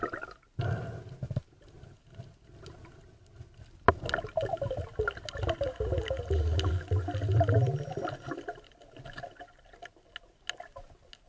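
Muffled underwater water noise heard through a camera housing: gurgling and sloshing with scattered sharp clicks and knocks, the gurgling louder from about four to eight seconds in.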